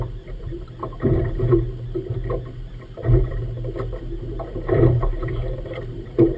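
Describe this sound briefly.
Waves slapping against the hull of a small rigid inflatable motorboat in a light chop.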